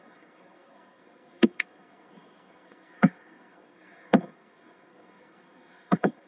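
Computer mouse buttons clicking, about eight sharp clicks at uneven intervals, several of them in quick pairs, over a faint steady hiss.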